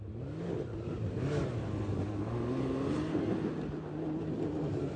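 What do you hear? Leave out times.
Can-Am Maverick side-by-side's engine revving hard while the machine spins and slides in snow, its pitch swinging up and down with the throttle.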